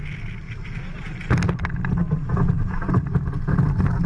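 Wind and rushing water on a racing catamaran's onboard camera, a choppy low rumble with spray hiss. A little under one and a half seconds in, a sudden louder burst of splashing and rushing sets in and stays loud.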